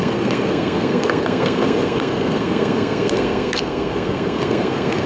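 Steady rush of flowing creek water, with a few light clicks scattered through it.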